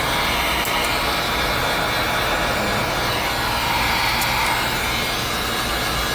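Handheld heat gun blowing steadily, a constant rushing of fan and hot air, as it is played over window tint film to heat-shrink it.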